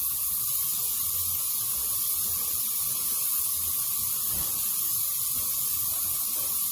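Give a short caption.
Airless paint spray gun hissing steadily as its trigger is held, atomising a thinned mist coat onto new plaster, with a faint steady tone under the hiss.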